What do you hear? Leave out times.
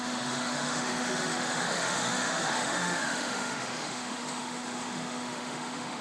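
Diesel engine of a Seagrave fire engine running with a steady hum as the rig is manoeuvred and backed into its firehouse.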